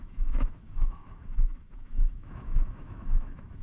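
Footsteps wading through tall dry grass at a steady walking pace, each stride a low thud about every 0.6 s, with the grass swishing and wind buffeting the microphone.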